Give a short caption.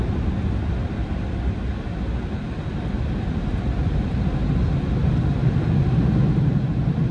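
Conveyor car wash tunnel equipment running.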